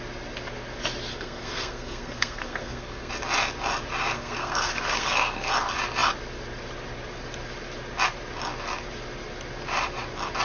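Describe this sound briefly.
Pointed steel calligraphy nib in an oblique pen holder scratching faintly across paper in clusters of short strokes, with brief pauses between letters.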